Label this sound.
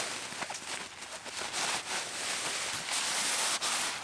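camouflage net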